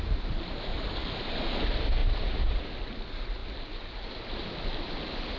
Beigan Township, Taiwan - In the small marina
Birds singing, Sound of the waves, In the small marina